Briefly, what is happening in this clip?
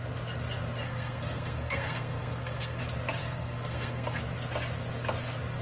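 A wooden spatula stirring and scraping small dried anchovies around a nonstick frying pan.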